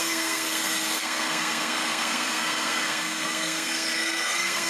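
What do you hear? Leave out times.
Canister vacuum cleaner running steadily, its hose nozzle drawn over a cat's fur. The steady hum breaks off briefly a few times.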